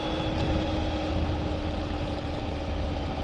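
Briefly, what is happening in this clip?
Motorcycle engine running at a steady cruising speed, mixed with wind and road noise.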